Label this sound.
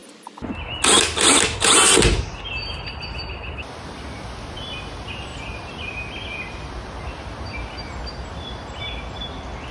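cordless drill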